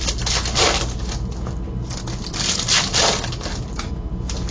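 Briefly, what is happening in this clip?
Foil trading-card pack wrappers being torn open and crinkled by hand.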